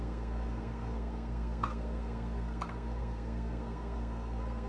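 Two short clicks about a second apart as a small flathead screwdriver engages and turns a set screw in a Savage 720 shotgun receiver, over a steady room hum.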